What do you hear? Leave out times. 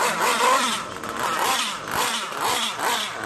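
Nitro RC car's small two-stroke glow engine revved in quick repeated throttle blips.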